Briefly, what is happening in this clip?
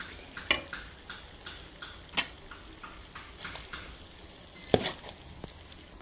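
Perforated metal skimmer scraping and knocking against a cast-iron kazan as pilaf rice is stirred, with a faint sizzle underneath. Short clicks come irregularly, with a few louder knocks.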